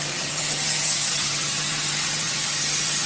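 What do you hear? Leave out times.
Pressure washer running steadily: a constant machine hum under the loud hiss of the high-pressure water jet spraying against wooden log walls.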